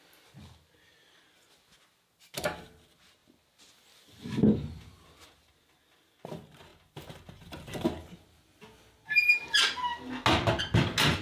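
Split firewood being set into a wood stove's firebox, a few separate knocks and thuds of wood on wood and metal. Near the end the stove's metal door is swung shut and latched with a quick run of clanks.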